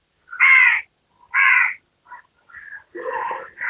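Two short animal calls, each about half a second long and about a second apart, followed by fainter sounds near the end.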